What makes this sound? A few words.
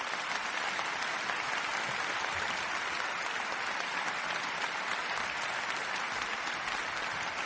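applause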